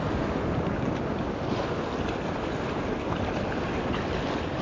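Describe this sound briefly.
Sea surf washing over a shallow rocky reef, with wind buffeting the microphone: a steady rushing noise that swells a little now and then.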